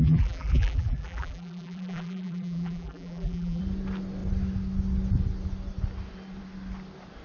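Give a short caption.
Turkey calling.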